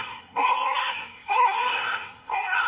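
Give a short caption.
Baby crying.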